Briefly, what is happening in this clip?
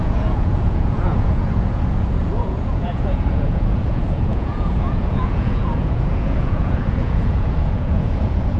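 Outdoor street ambience: a steady low rumble with faint voices of passersby talking.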